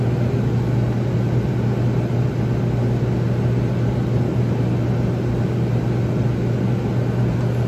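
Steady low machine hum with an even hiss over it, running unchanged throughout.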